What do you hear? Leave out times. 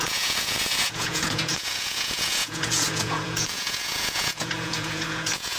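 MIG welder crackling and hissing as it lays a series of short welds on the steel handrail spindles.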